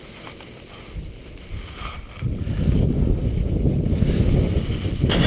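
Wind buffeting the camera's microphone, jumping to a loud low rumble about halfway through, with a brief rustling scrape near the end.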